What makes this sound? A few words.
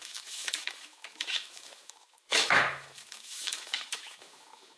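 bow and arrow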